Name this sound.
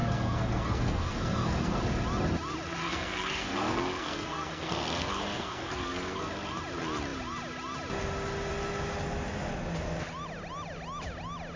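police siren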